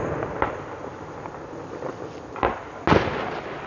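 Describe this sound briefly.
Aerial fireworks shells bursting: a rapid run of crackling bangs.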